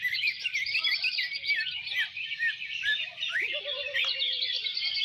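Dense chorus of many caged greater green leafbirds (cucak ijo) singing over one another at a contest ground: continuous overlapping chirps, trills and whistles, with a lower held note about three and a half seconds in.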